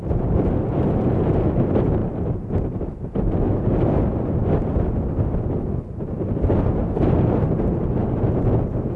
Bahia Inutil, Magallanes y la Antártica Chilena, Chile - storm log - erratic boulder train useless bay
erratic boulder field at useless bay, wind 48 km/h, ZOOM F1, XYH-6 cap under hood
Inútil Bay (Spanish: Bahía Inútil) or Useless Bay - The bay was thus named in 1827 by Captain Phillip Parker King, because it afforded "neither anchorage nor shelter, nor any other advantage for the navigator"
Erratic boulder trains (EBTs) are glacial geomorphological results and reveal former ice flow trajectories.